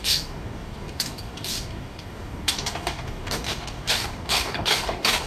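Hand socket ratchet clicking as it runs screws into the water pump housing on an outboard lower unit. A few single clicks at first, then a steady run of about four clicks a second from about three seconds in.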